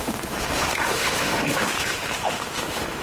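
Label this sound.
rain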